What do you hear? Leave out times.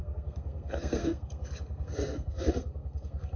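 A person slurping instant noodles: three noisy slurps, the first the longest, over a steady low pulsing hum.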